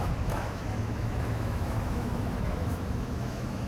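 Outdoor urban street ambience: a steady low mechanical hum with faint chatter of passing pedestrians.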